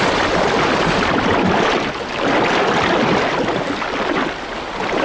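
Rushing, splashing sea water as a pod of dolphins churns through the surface, surging and easing off a couple of times.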